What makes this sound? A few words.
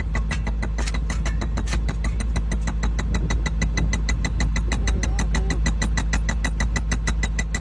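excavating machine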